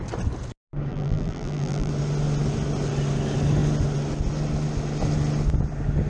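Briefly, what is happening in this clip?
Outboard motor running steadily as the boat moves at speed, with wind buffeting the microphone.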